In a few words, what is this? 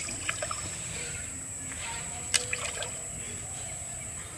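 water splash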